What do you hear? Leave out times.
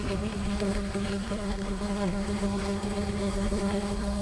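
Multirotor camera drone's motors and propellers whining at a steady pitch, heard close up from the drone's own camera, with wind noise underneath.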